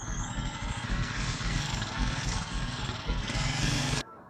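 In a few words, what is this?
vehicle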